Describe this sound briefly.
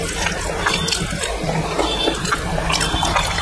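Close-miked eating: wet chewing and smacking of curry-soaked food eaten by hand, with many small sharp clicks, over a low steady hum.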